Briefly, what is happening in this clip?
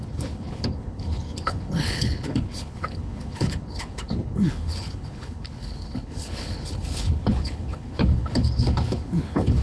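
Scattered light clicks and knocks as a Toyota Verso's front drive shaft is handled and its outer CV joint worked out of the wheel hub, over a low steady hum.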